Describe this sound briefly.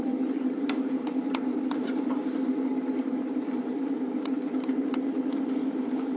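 Miniature 7.5-inch gauge locomotive running along backyard track, heard from on board: a steady mechanical drone with scattered sharp clicks and knocks throughout.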